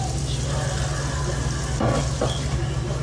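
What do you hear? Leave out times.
Egg frying in a skillet with a steady sizzle.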